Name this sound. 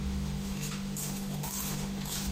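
coconut flakes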